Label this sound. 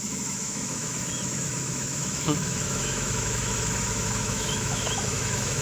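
boat motor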